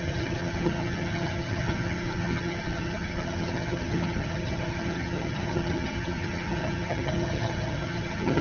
hagen, replacement train - old school train toilet
sound of a toilet cabin in an older IC train. it discharges directly into the trackbed, newer trains have closed tanks.
Deutschland, 29 November 2010